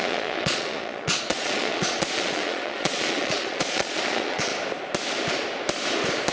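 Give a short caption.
Professional aerial fireworks display: a rapid, unbroken run of pops and bangs from shells launching and bursting.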